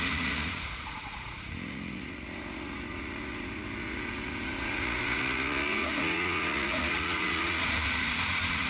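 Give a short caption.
Supermoto motorcycle engine under race throttle, heard from the rider's helmet, its pitch climbing and dropping again and again as it is revved and shifted through the gears.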